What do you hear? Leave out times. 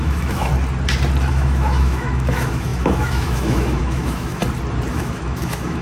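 Wooden spoon stirring a thick fish-and-vegetable hash in a large aluminium pot, scraping through the mixture and knocking against the pot now and then, over a steady low hum.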